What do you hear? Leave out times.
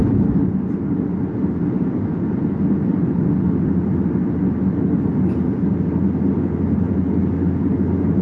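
Steady road and engine noise of a car driving at highway speed, heard from inside the cabin: an even low rumble with no change in pitch.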